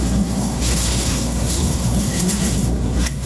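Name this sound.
handling noise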